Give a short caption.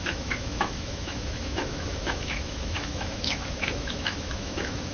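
Close-up chewing of green chili peppers and dried baby anchovies: a scatter of small, irregular crunches.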